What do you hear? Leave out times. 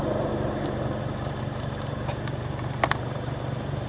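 Helicopter flying overhead: a steady low drone with a fast, even pulse.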